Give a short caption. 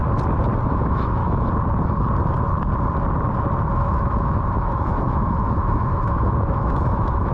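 Onewheel XR self-balancing electric board riding at a steady pace: the hub motor's steady whine over a continuous low rumble, with scattered small ticks.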